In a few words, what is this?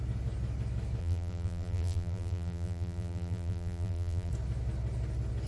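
van engine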